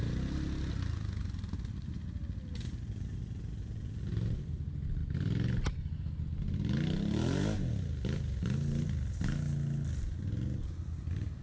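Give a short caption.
Quad-bike (ATV) engines running steadily at low revs through deep mud.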